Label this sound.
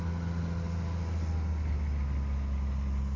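dump truck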